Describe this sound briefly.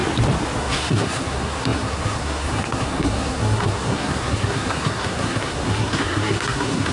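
Hand screwdriver driving a pointed self-tapping screw into the plastic of a compost digester cone, faint irregular clicks and scrapes as the screw cuts its own way into the plastic.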